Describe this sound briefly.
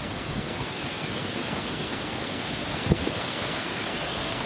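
Steady rain hiss.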